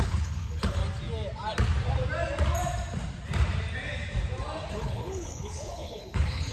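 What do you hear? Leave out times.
A basketball bouncing with irregular thumps on a hardwood gym floor during a pickup game, with players' voices calling out, echoing in a large gym.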